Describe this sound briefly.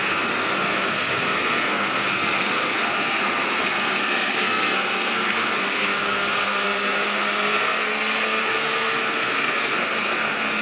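Motorcycle engine running at highway speed under heavy wind rush, its note climbing slowly several times as the rider accelerates.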